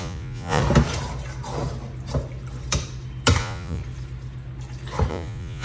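A spoon stirring ground-meat Sloppy Joe mix in a stainless steel pot, scraping the pot and knocking against its side in irregular strokes, over a steady low hum.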